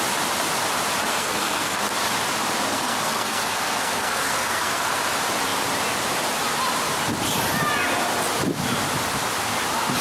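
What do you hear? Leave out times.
Wind rushing on the microphone at a rugby match, with players calling and shouting on the field.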